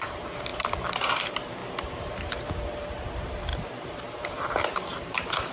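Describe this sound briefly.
Hands handling a small cardboard box and plastic packaging: irregular taps, clicks and crinkles throughout, over a faint steady hum.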